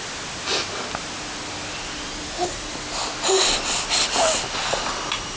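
Nine-month-old baby making breathy, wheezy noises: a short one about a second in, then a run of several in the middle, the loudest a little past halfway.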